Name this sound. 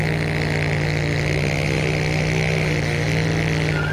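engine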